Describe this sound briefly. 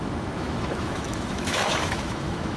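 Steady rush of a shallow river running over stones.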